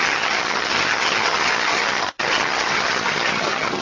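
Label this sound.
applause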